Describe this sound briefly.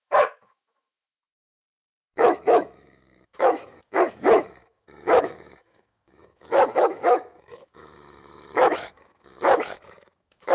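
A large dog barking angrily: single loud barks.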